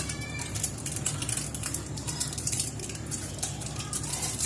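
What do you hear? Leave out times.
Aluminium foil crinkling and rustling in many short crackles as hands peel it back and fold it, over a steady low hum.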